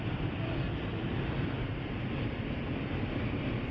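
Inside the cabin of a VW Golf 3 Variant diesel cruising on the motorway: a steady drone of engine, wind and tyre noise.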